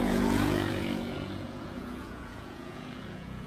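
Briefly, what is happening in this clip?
A motor vehicle passing close by on the road.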